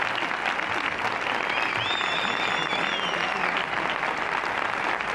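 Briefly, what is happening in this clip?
A large theatre audience applauding steadily.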